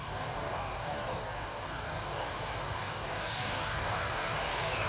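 Alenia C-27J Spartan's two Rolls-Royce AE 2100 turboprop engines running at taxi power, a steady propeller and turbine drone that grows gradually louder as the aircraft comes closer.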